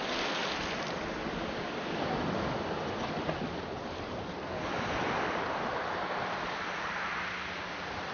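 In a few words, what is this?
splash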